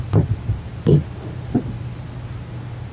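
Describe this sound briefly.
Light clicks and ticks from the loose pocket clip of an Artisan Cutlery Ahab folding knife as it is fingered.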